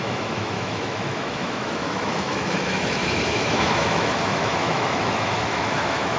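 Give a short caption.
Street ambience fading in: a steady rumble of rail and road traffic.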